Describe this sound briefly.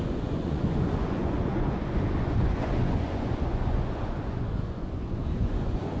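Rough sea surf breaking on the shore.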